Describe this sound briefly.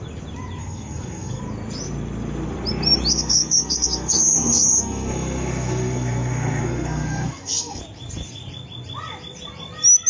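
Female kolibri wulung, a sunbird, calling in repeated bursts of rapid high chirps, five or six bursts spread through, over a steady low hum.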